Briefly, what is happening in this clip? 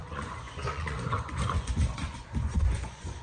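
A dog playing on a tile floor: its claws clatter and scrabble irregularly.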